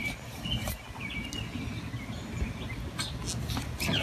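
Birds chirping in the background, with a few light clicks and taps and a low steady rumble of outdoor noise.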